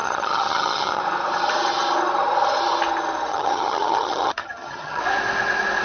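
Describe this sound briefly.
Benchtop band saw running and cutting a small block of wood into thin strips.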